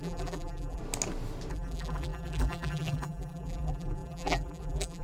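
Irregular clicking keystrokes on a computer keyboard.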